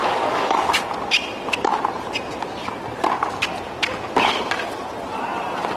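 Tennis rally on a hard court: sharp pops of racket strings striking the ball and the ball bouncing, coming at uneven gaps of about half a second to a second, over a hushed crowd.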